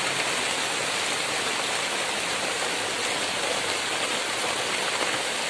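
Heavy rain pouring steadily onto grass and leaf litter, a dense even hiss. Near the end it drops suddenly in level.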